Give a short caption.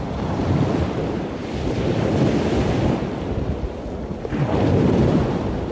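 Wind buffeting the microphone in uneven gusts over the continuous wash of ocean surf.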